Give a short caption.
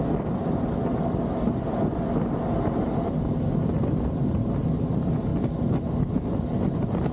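Benelli 502C motorcycle's parallel-twin engine running at a steady road speed under wind rush on the microphone.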